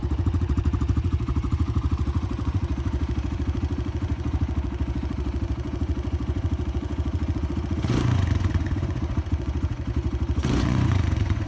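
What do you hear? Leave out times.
2018 Kawasaki KLX140L's air-cooled single-cylinder four-stroke engine on a cold start: a click from the starter button.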